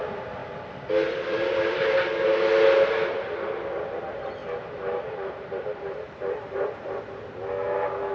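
Steam locomotive whistles of the double-header 3237 and 5917 sounding several notes at once. A louder blast with a rush of steam comes about a second in, followed by shorter broken toots near the end.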